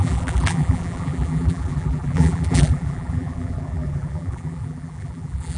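Car driving slowly, heard from inside the cabin: a steady low engine and road rumble, with a couple of faint clicks about a second and two and a half seconds in.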